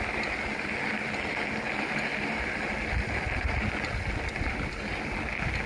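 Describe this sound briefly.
Riding noise from a bicycle moving along the trail: a steady hiss of tyres and air, with wind buffeting the microphone in irregular low rumbling gusts.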